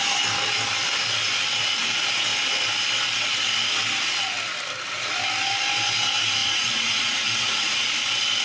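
Electric food processor running at speed, its blades chopping onions. About halfway through the motor briefly slows and picks back up, and it stops abruptly at the end.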